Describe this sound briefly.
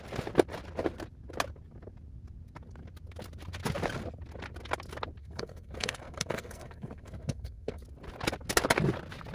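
Irregular small clicks, taps and light scrapes of hands working on parts of a golf cart, over a faint low hum.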